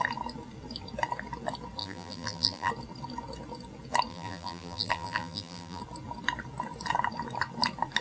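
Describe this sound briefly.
Exhaled breath blown through a glass tube into lime water in a glass flask, bubbling and gurgling in repeated bursts of small pops, one burst per breath.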